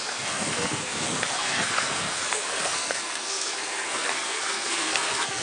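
Steady beach ambience: a hiss of wind and gentle surf, with faint distant voices of people.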